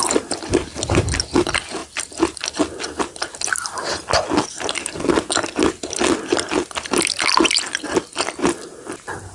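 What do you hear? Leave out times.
Close-miked mouth sounds of someone eating spoonfuls of a soft grey food: a dense run of quick, crisp crunches and wet chewing clicks that keeps going with only brief pauses.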